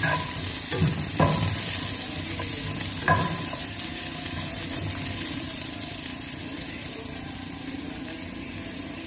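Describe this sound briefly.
Sliced onions and bird's eye chillies sizzling in hot oil in a wok, a steady hiss with occasional knocks and scrapes of a spatula stirring them.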